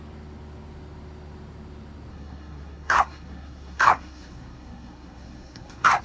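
A dog barking four short times, two just after the middle and two near the end, over a steady low hum.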